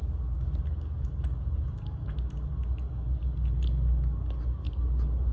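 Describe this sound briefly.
Baby monkey chewing food with small, irregular smacking clicks, its cheek pouch full, over a steady low rumble.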